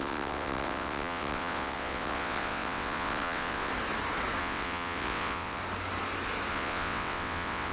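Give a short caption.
Steady road traffic from a busy multi-lane road alongside: cars and buses running past in a continuous rushing noise with a low rumble.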